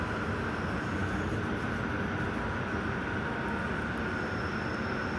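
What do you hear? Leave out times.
Light-rail train running along the track, heard from inside the front car.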